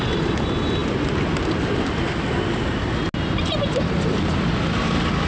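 Steady outdoor background noise, an even hiss with no single clear source, broken by a momentary dropout about three seconds in, with a few faint short high sounds just after.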